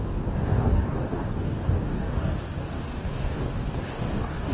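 Wind buffeting the microphone over the wash of waves and boat engines running through the inlet's surf.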